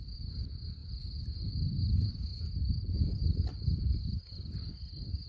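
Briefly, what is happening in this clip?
A steady, high-pitched trill held on one pitch that starts abruptly, over low rumbling of wind buffeting the microphone.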